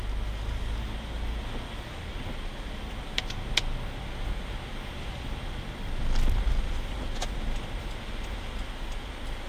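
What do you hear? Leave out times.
A car driving on a wet road, heard from inside the cabin: a steady low engine and road rumble with tyre hiss.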